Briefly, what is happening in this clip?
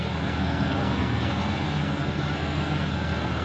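Sonalika DI-50 RX tractor's diesel engine running steadily under load, driving a rear-mounted rotary tiller through wet paddy-field mud.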